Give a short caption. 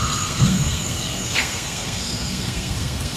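Forest ambience: a steady high insect-like drone.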